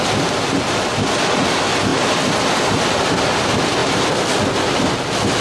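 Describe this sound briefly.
Heavy rain hitting the car, heard from inside the cabin: a loud, steady rush full of dense patter from the drops.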